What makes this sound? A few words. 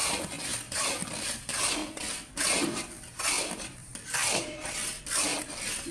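spatula scraping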